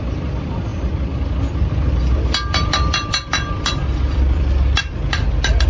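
A hammer striking steel in short ringing clinks: one tap, then a quick run of about seven taps in the middle, then several spaced taps near the end, while a new brake lining is fitted onto a Hino truck brake shoe with rivets. A steady low rumble of an idling engine runs underneath.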